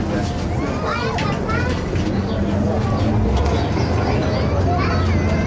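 Coffee shop background ambience: many overlapping, indistinct voices chattering, some of them high-pitched, over a low steady hum.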